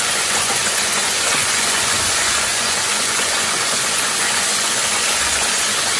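Battered chicken pieces deep-frying in hot oil: a loud, steady sizzling hiss, with the batter still pale early in the fry.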